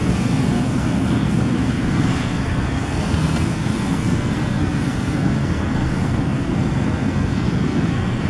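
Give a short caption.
Steady low rumbling background noise, even throughout, with no distinct animal sounds standing out.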